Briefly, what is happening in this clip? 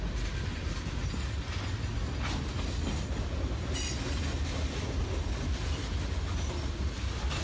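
Freight train cars rolling past close by: a steady low rumble of steel wheels on the rails.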